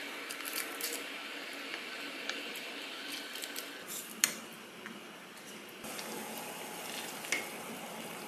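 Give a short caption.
Korean spicy tofu stew bubbling and sizzling in an earthenware pot on a gas burner. Scattered clicks and taps of utensils and ingredients go into the pot. In the later part come sharper taps and clicks as a knife cuts rolled omelette on a ceramic plate.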